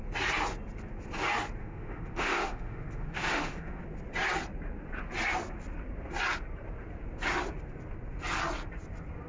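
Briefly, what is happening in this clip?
Hand-milking a cow.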